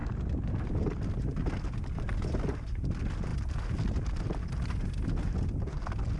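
Mountain bike descending rocky singletrack: tyres and frame rattling and knocking over stones in a constant clatter, with heavy wind buffeting on the microphone.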